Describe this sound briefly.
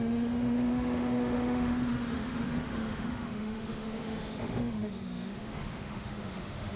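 Multirotor's electric motors and propellers humming in flight, heard from the onboard camera, with a thin high whine above the hum. The pitch slides up and down as the throttle changes, dipping briefly a few times, over a steady rush of air.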